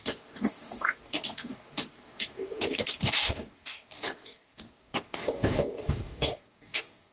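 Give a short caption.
Computer keyboard typing.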